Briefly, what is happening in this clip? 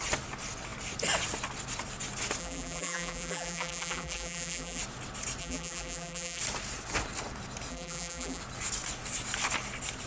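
A pen scratching and rubbing across paper in drawn strokes, with a few short sharp scrapes and taps.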